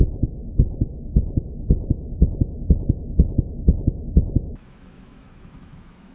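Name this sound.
thumping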